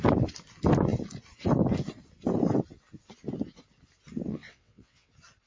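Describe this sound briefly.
Clothing rubbing and scraping over a handheld camera's microphone as it is carried against a jacket.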